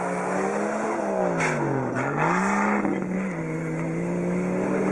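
Off-road Jeep CJ5 engine running hard at high revs. About a second in, the revs fall away over about a second, with a couple of knocks, then climb straight back and hold steady.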